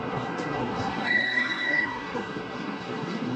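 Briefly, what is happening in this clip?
Steady road and air noise of an e-bike riding along a city street with traffic around.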